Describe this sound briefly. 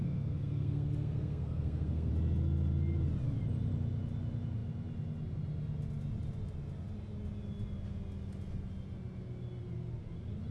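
VDL Citea LLE 120 city bus engine with its Voith automatic gearbox, running under way: a deep, continuous engine drone whose pitch rises and falls as the bus speeds up and slows.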